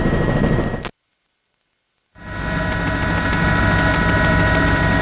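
Steady helicopter engine and rotor noise, a hum with several constant high whining tones. The sound drops out completely about a second in and fades back in just over a second later.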